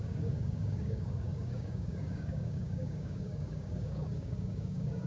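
A steady low rumble of outdoor background noise, with no clear sound event standing out.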